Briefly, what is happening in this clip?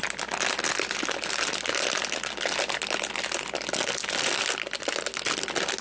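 A plastic candy wrapper crumpled and crinkled close to the microphone.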